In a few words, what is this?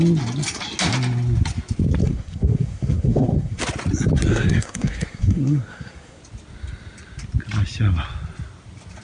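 pigeon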